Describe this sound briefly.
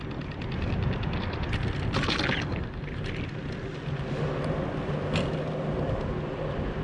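A bicycle rolling along an asphalt cycle path: steady tyre and wind noise, with road traffic in the background.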